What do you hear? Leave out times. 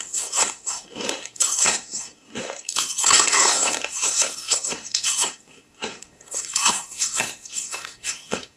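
Close-up biting and chewing of a ball of compacted frozen ice made without added water, crunching and crackling in irregular bursts.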